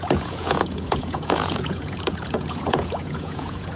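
Kayak moving through choppy water, with irregular sharp splashes of water slapping against the hull over a steady low rumble.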